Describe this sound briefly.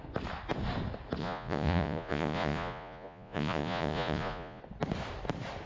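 Standard Fireworks 'Immortal' 125-shot barrage cake firing.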